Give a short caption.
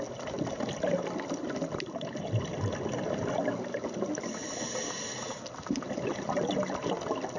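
Underwater scuba-dive audio: a diver's exhaled bubbles gurgle and crackle almost throughout.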